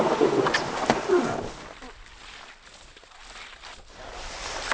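A canoe being handled ashore through dry brush: a scraping, rustling hull with a few knocks for about two seconds, then lighter rustling and scattered twig snaps.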